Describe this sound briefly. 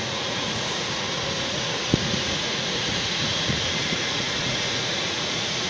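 Jet airliner engines running on the apron: a steady hiss with a faint whine.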